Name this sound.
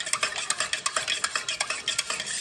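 spoon stirring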